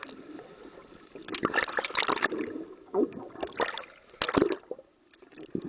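Pool water splashing and gurgling close to the microphone at the water's surface, in several short bursts, as a seal swims past.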